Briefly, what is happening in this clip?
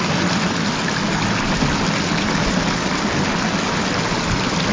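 Steady rush of running water, an even hiss that holds without change.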